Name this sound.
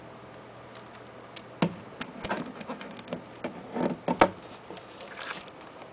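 handling noise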